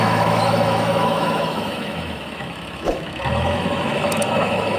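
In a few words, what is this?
backhoe loader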